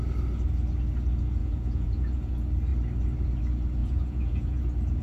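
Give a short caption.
Steady low rumble with a faint constant hum underneath, with no distinct event standing out.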